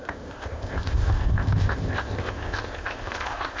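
A quick run of light taps or clicks, about three to four a second, over a low rumble that swells about a second in.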